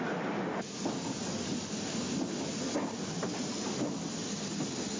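Steam train rolling along the track, then, less than a second in, an abrupt change to a steady hiss of steam from the locomotive standing at the station.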